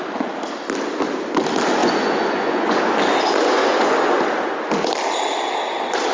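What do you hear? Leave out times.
Squash rally.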